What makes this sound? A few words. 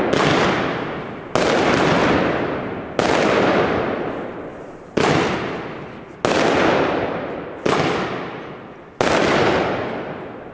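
fireworks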